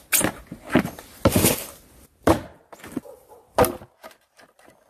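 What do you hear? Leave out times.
Hatchet striking a log over and over as the log is split lengthwise: sharp knocks at irregular intervals, some in quick runs of several blows.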